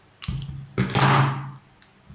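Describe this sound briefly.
A handful of short clicks and knocks on a wooden tabletop as pruning shears cut an orchid free of its mount and are set down.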